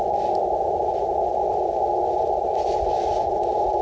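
Icom IC-705 receiver on the 80 meter band in CW mode, giving a steady hiss of band noise squeezed into a narrow mid-pitched band by the CW filter. No signals come through: the frequency is empty.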